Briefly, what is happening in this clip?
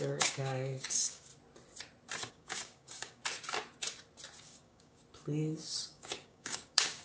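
A deck of tarot cards being shuffled by hand: a long run of quick, irregular slaps and flicks of card against card.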